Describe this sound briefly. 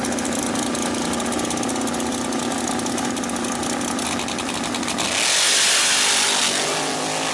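Fox-body Mustang drag cars' engines revving.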